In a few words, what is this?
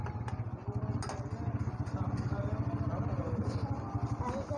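engine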